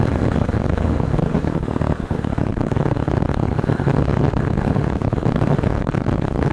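Yamaha R15's single-cylinder engine running steadily at highway speed, its low hum half buried under loud, constant wind rush on the bike-mounted camera's microphone.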